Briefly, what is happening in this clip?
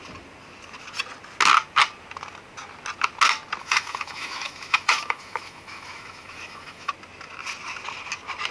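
Hard plastic clicks and rubbing from a drone's remote controller being handled while its fold-out phone holder is pulled open.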